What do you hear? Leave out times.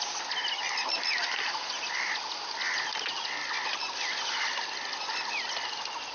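Several birds calling with short repeated notes and quick downward chirps, over a faint steady hiss.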